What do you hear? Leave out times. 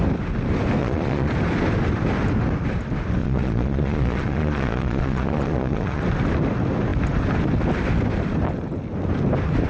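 Heavy wind noise on the microphone of a handlebar-mounted phone as a mountain bike rolls down a dirt and gravel road, with the knobby tyres rumbling over the gravel.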